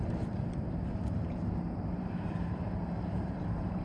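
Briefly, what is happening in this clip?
A boat motor running steadily with an even low hum.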